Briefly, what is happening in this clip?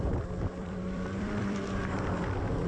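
Snowmobile engine running under load, its pitch rising and falling again and again as the throttle is opened and eased.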